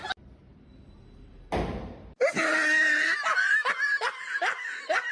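Laughter in a quick run of short, rising giggling syllables, about three a second, starting a little over halfway through after a short pause.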